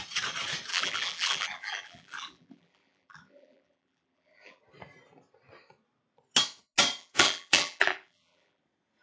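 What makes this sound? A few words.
anvil work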